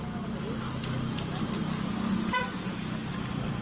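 A vehicle horn gives one short toot about two and a half seconds in, over a steady low engine hum and street background.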